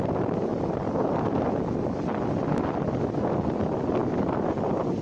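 Strong wind buffeting the camera's microphone, a steady dense rumbling rush.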